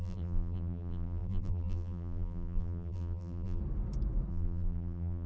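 Car driving, heard from inside the cabin: a steady low rumble of engine and tyre noise, with scattered faint light ticks.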